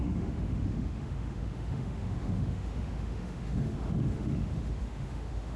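Thunder rumbling, loudest right at the start and swelling again about two and a half and about four seconds in, over the steady hiss of rain.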